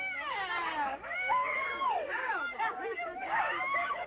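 Several people's excited voices overlapping: high squeals and drawn-out exclamations that slide up and down in pitch, without clear words, as they greet and hug.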